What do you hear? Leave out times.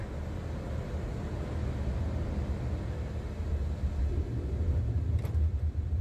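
Steady low rumble of airflow and engines on the flight deck of an Airbus A330-200 climbing out after takeoff.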